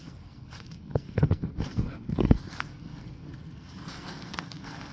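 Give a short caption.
Footsteps crunching through dry leaf litter and brush.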